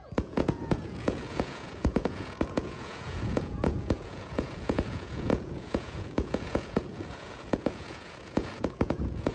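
Fireworks display: aerial shells bursting overhead in quick, irregular succession, with sharp bangs two or three times a second over a continuous crackle from the glittering stars.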